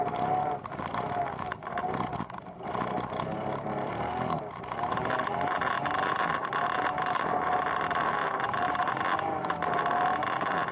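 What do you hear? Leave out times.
ATV engine running steadily while riding, its pitch wavering slightly.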